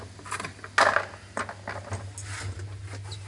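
Irregular knocks and scrapes from a gloved hand working inside a top-load washing machine's tub around the hub, the loudest knock about a second in, with a steady low hum underneath.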